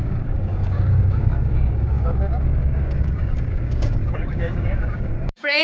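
Bus engine and road rumble heard inside the passenger cabin, a steady low drone with faint voices in it, cutting off suddenly near the end.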